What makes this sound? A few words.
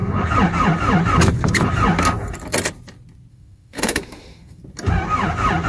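engine starter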